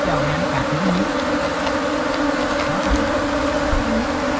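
A mass of wild honey bees buzzing: a steady, even hum with a higher overtone above it.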